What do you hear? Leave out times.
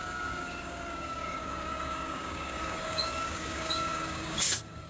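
Diesel garbage truck idling with its PTO hydraulics running, a steady whine over the engine rumble.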